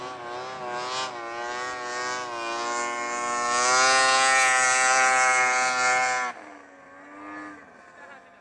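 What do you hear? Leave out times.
Snowmobile engines racing across open water, their revs wavering up and down as they run.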